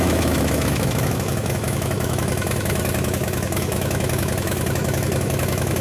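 Harley-Davidson Dyna Low Rider S V-twin engine idling steadily just after starting.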